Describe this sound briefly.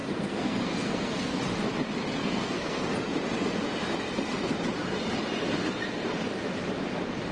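A slow, heavy drag freight of boxcars and covered hoppers rolling past on steel wheels, a steady rumble that does not let up.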